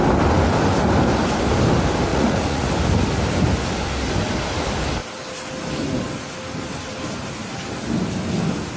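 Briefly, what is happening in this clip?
Thunderstorm: two long rolls of thunder over steady heavy rain.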